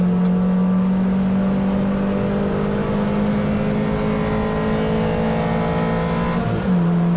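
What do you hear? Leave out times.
Mini race car engine running hard at high revs. Its note holds and slowly climbs over long stretches, with several short dips and blips where the driver lifts off and changes gear.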